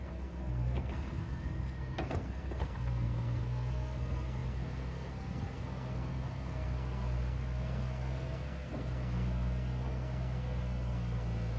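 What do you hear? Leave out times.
Liebherr R916 crawler excavator's diesel engine running steadily under load as it digs and swings, with small changes in level as the work goes. A few sharp knocks come through.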